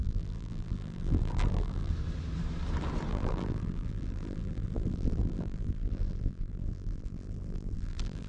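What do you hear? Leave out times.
Wind rushing over the microphone on a moving chairlift: a steady low rumble with a few short clicks and knocks.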